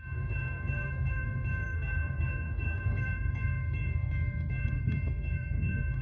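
Railroad grade-crossing warning bell ringing in a steady repeating rhythm of about two and a half strokes a second, signalling an approaching train. A low rumble runs underneath.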